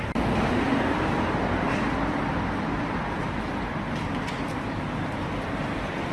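Town street ambience: a steady hum of traffic with a vehicle engine running. It gets louder about half a second in.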